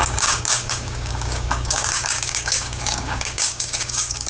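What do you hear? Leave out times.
Plastic shrink wrap being picked at, torn and peeled off a Fash'ems blind capsule, crinkling irregularly, with sharp clicks and taps of the plastic capsule in the hands.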